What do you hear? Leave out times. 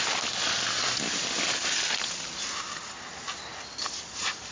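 Hiking boot laces being pulled through the boot's hooks and eyelets and tightened by hand: a few short swishing rustles.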